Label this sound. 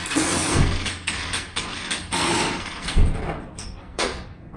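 air tool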